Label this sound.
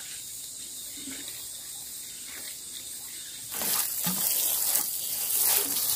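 watering can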